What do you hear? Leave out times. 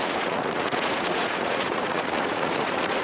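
Steady, loud rush of wind buffeting the microphone of a camera riding along a road, with engine and road noise from the moving vehicles mixed in.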